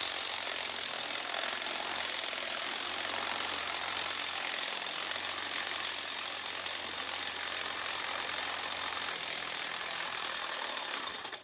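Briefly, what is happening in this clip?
A strut spring compressor being unwound to release the pressure on a freshly fitted lowering spring: first a run of scattered clicks.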